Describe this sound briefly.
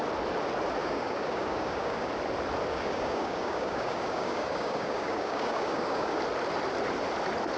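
Steady rush of a fast river's white-water rapids.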